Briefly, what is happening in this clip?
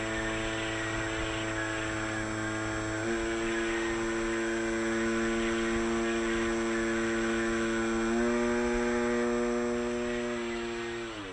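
Electric outrunner motor and propeller of an RC Tiger Moth biplane model, heard from its onboard camera in flight: a steady whine whose pitch steps up and down several times with the throttle, over a rush of air.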